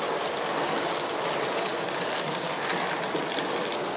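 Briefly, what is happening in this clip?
Model railway train running on the layout's track.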